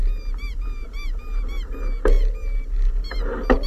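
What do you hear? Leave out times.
Bicycle riding along a rough country lane.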